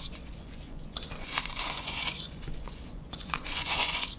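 Kosher salt rubbed between the fingertips and sprinkled over raw ground pork in a stainless steel mixing bowl: a few short, soft rustles.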